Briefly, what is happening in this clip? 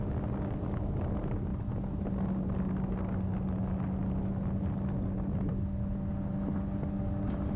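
Jet boat's outboard motor running steadily underway: a constant engine drone that only swells a little now and then, with wind buffeting the microphone.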